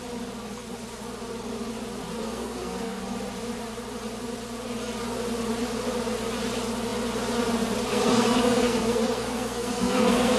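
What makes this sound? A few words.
buzz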